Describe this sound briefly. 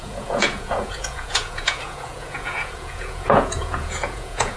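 Clicks and knocks of a Stream Deck Mini's small plastic case and circuit board being handled and pressed together during reassembly.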